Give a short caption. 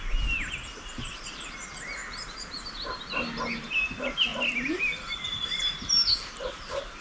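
Small birds chirping and twittering all around, many short high notes overlapping.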